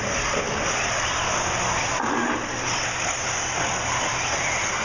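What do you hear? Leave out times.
Several 1/8-scale off-road RC buggies racing together on a dirt track, a steady high-pitched whine from the pack.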